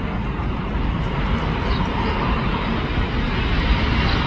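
Kenya Airways Boeing 787 Dreamliner on final approach with its landing gear down. Its jet engine noise is steady and grows gradually louder as the airliner comes in low toward the listener.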